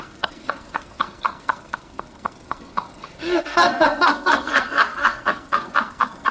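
A man laughing hard in quick rhythmic bursts, about four or five a second, which taper off and then break out louder again about three and a half seconds in.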